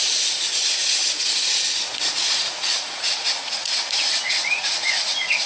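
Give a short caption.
Gauge 1 live-steam model train running past on garden track.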